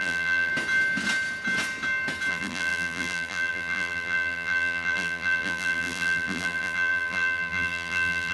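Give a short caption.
Amtrak Superliner passenger cars rolling past with a low rumble and clicking of wheels on rail, while a grade-crossing bell rings in a steady, even rhythm throughout.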